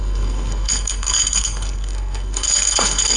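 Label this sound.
cereal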